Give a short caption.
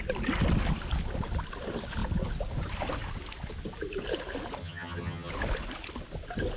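Kayak being paddled: a double-bladed paddle dipping and splashing through the water stroke after stroke.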